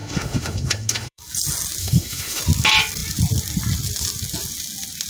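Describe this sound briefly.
Beef satay skewers sizzling over a charcoal fire, with fat dripping onto the coals and crackling in scattered pops.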